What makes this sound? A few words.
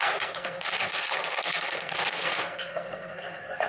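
food handling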